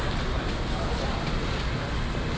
Chungli station, Taoyuan County - Walk into the station
Walk into the station, Station hall, Station Message Broadcast
7 February 2017, 17:27